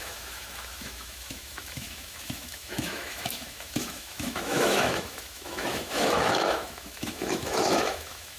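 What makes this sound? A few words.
snow shovel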